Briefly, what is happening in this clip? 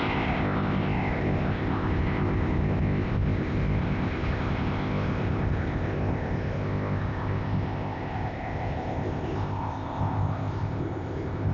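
Steady road-traffic noise.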